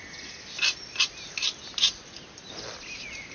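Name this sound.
clicks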